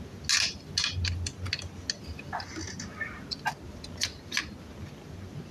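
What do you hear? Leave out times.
Plastic parts of a toy train engine being handled and taken apart on a tabletop: irregular clicks, taps and short scraping rattles of small plastic pieces.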